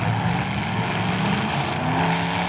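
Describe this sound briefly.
Several demolition derby cars' engines revving up and down at once, their pitches rising and falling over one another, with a few sharp bangs of cars crashing into each other.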